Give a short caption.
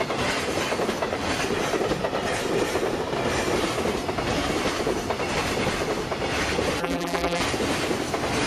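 JR Freight EF210 electric locomotive passing close by.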